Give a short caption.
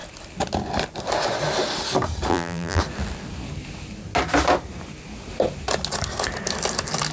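Thin plastic bags crinkling and rustling as router antennas are handled and pulled from their wrapping.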